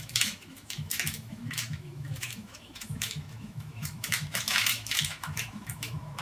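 Foil toy blind bag crinkling and crackling in a series of irregular short crackles as it is handled and torn open by hand.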